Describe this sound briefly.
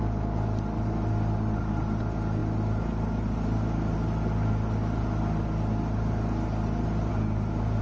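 Outboard motor of a coaching launch running steadily at an even speed close to the microphone.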